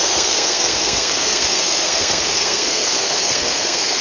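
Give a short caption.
Waterfall of many strands pouring down a mossy cliff, heard from close beneath as a steady rush of water.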